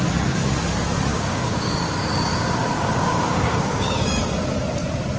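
A vehicle passing on the road, a steady rumble that slowly fades as it moves away.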